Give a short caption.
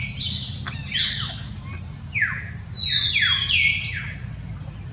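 Birds calling: short chirps that slide down in pitch, repeated in scattered groups, over a faint steady low hum.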